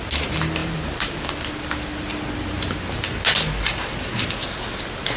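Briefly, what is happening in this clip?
A cat biting and gnawing on a hard plastic stick: irregular sharp clicks of teeth on plastic.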